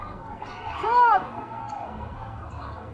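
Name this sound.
sneaker squeak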